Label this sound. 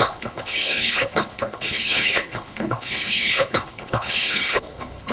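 oil pump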